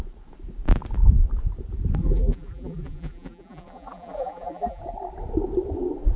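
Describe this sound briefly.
Muffled underwater sound from a camera carried by a swimmer.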